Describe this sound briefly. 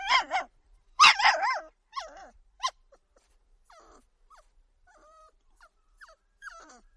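Puppy yapping in high-pitched yips and whines.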